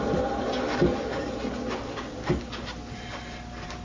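Steel jaw of a Skinner Junior three-jaw lathe chuck clicking and knocking lightly against the chuck body as it is tried in its slot, a jaw that does not slide in freely. A sharp click at the start, a softer knock about a second in and a fainter one later, over a faint steady hum.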